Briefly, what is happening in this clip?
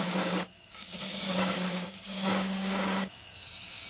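A wood lathe motor starts up and runs with a steady whine while a gouge cuts into a spinning bark-covered log.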